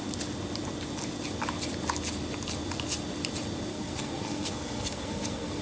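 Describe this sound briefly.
A Samoyed mouthing and licking at corn kernels in an open hand: faint, scattered small clicks of lips and tongue over a low steady hum.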